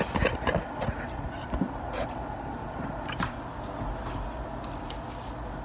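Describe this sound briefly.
Phone being handled close to its microphone.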